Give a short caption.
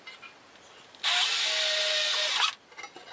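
Electric drill boring holes through a thin metal bowl.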